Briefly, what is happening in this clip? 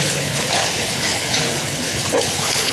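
Small clicks and knocks of a laptop and its cable being handled and plugged in.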